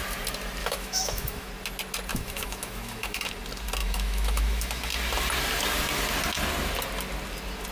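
Scattered small clicks and rattles of a screwdriver and wire ends as test-lamp wires are loosened and pulled from the contactor screw terminals of a star-delta starter panel, with a low rumble of handling about halfway through.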